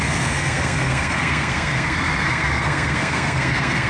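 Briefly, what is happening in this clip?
Steady low rumble of road traffic and running engines, without any distinct passing vehicle.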